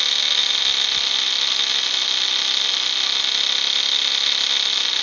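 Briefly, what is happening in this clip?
Small model-aircraft glow engine in a balsa-wood RC Cessna, running at high revs with a steady high-pitched whine.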